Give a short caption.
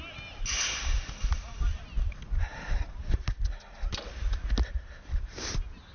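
Running footsteps of the camera-wearer on artificial turf, heard as irregular low thuds through a body-mounted camera, with distant shouts from other players on the pitch.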